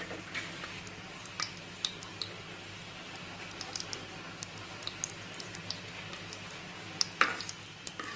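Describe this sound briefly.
Fenugreek seeds frying in hot oil in a clay pot: a steady sizzle with scattered sharp pops as the seeds crackle.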